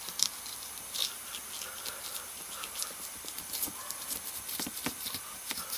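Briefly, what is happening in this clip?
Knife cutting down through a striped bass just behind the head.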